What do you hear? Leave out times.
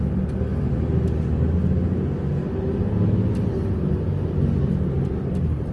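Apron bus driving, heard from inside the cabin.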